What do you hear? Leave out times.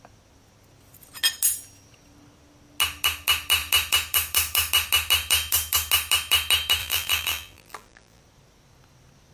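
Carbide-tipped straightening hammer striking a hardened O1 steel knife blade on an anvil: two single taps.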